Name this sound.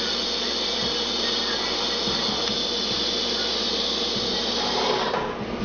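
TIG welder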